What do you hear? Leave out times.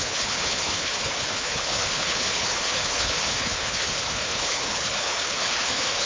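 Tall waterfall pouring down rock slabs into its plunge pool: a steady, even rush of falling water.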